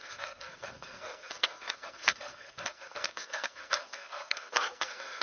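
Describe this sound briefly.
A man panting hard as he climbs a steep slope, over a run of irregular sharp clicks and rubbing noises from his footsteps and the jostled hand-held camera.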